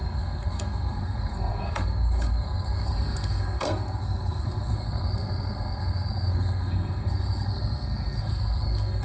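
Sharp plastic clicks from a zip tie being fastened around a mower's fuel line: one about two seconds in and a louder one near four seconds, with a few faint ticks later. Insects chirr steadily throughout.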